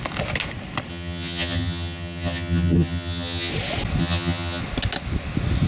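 Footsteps of ski boots on stony hillside ground, with irregular sharp clicks and clatter from gear and stones and low buffeting on the microphone.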